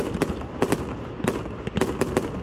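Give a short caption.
Fireworks display.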